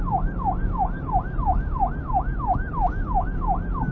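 Emergency vehicle siren in a fast yelp, its pitch swinging up and down about three times a second. Near the end it changes to one long tone that slides slowly down. A low rumble runs underneath.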